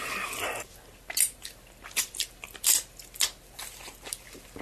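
Crisp cracking of hard corn taco shells, about six sharp crunches spread over a few seconds, the loudest near the middle.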